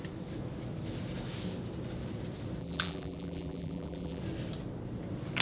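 Paper seasoning packet being opened and its dry seasoning shaken over a slow cooker, heard as soft rustling over a steady low hum. There is a small click about three seconds in and a sharper one near the end.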